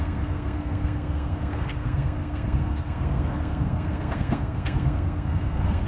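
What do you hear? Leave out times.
Nanko Port Town Line rubber-tyred automated people mover running along its concrete guideway, heard from inside the front car.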